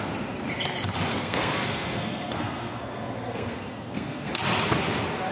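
Volleyballs being struck and bouncing on the court of a large sports hall: several sharp thumps, the loudest about four and a half seconds in, each echoing through the hall, with players' voices in the background.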